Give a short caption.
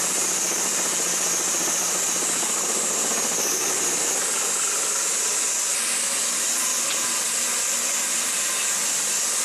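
Vertical milling machine running.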